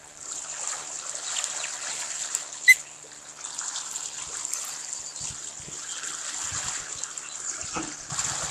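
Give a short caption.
Steady trickling of running water.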